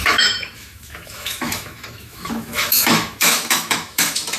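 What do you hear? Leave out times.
Metal spoons and chopsticks clinking and scraping against bowls and a pan on a metal tray during a meal: a scatter of short clinks.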